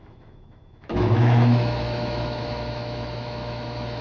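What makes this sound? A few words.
table saw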